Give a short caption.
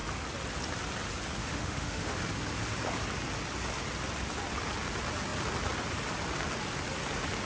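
Torrential rain pouring onto pavement and a flooded road, a dense, steady hiss.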